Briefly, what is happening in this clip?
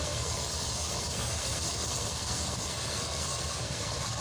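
Diesel railway locomotive running at a distance: a steady low rumble with no clanks or knocks.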